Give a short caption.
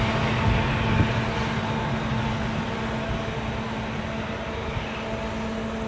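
Class 232 "Ludmilla" diesel locomotive with a heavy train pulling away, its engine drone and a high turbocharger whine fading steadily.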